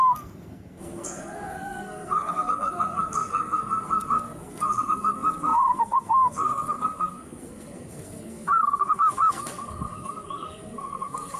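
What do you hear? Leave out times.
Local zebra dove (perkutut) cooing. It gives repeated phrases of fast, evenly spaced staccato notes, some ending in lower, bending notes, with short pauses between phrases.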